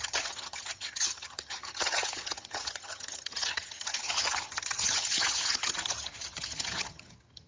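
Foil wrapper of a Topps Chrome trading-card pack crinkling and tearing as it is pulled open by hand, with sharp crackles throughout, stopping about six and a half seconds in.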